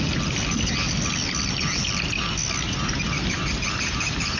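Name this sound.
animal calls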